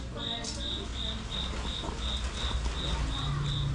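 An insect, cricket-like, chirping steadily in high, even pulses, about three a second. A low rumble grows louder underneath toward the end.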